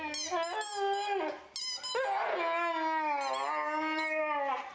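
Young dog 'talking': long, wavering howl-like moans, a drawn-out one at the start, a short yelp-like call about two seconds in, then an even longer moaning call that rises and falls. The dog is vocalising over its new chew bone.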